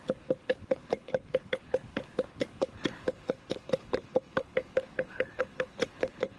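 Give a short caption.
Wooden stick pounding and mashing food to a purée in a Vargo BOT pot.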